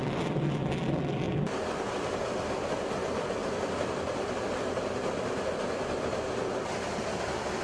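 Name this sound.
jet aircraft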